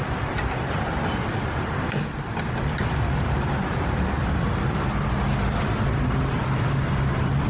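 Brake pads being pushed into a four-piston brake caliper, with a sharp metallic click about two seconds in and a lighter one under a second later, over a steady low drone of workshop background noise.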